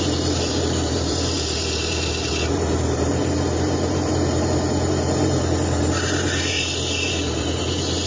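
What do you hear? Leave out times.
Sunstone held in a faceting handpiece scraping against a spinning ripple lap, over the faceting machine's steady low motor hum.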